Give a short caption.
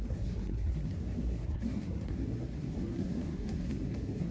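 Cabin noise of an Airbus A320 on its takeoff roll: a loud, steady low rumble of the engines at takeoff power and the wheels on the wet runway, with a steady hum under it.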